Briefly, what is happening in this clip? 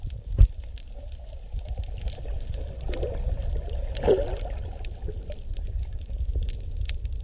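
Underwater sound over a coral reef: a muffled low rumble of water with gurgles and many small scattered clicks and crackles.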